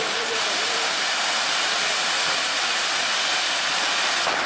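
Firework fountains (gerbs) on a structure spraying sparks with a loud, steady hiss. About four and a half seconds in, the hiss begins to die down.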